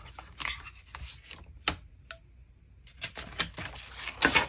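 Metal palette knife scraping along the glued edge of a block of cotton hot-press watercolour paper, prying the top sheet free. It is irregular scraping and rustling with a few sharp clicks early on, thickening into denser scraping near the end.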